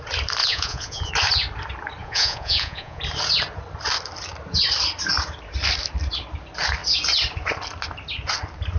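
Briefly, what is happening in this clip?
Birds chirping faintly, many short, high calls repeated one after another.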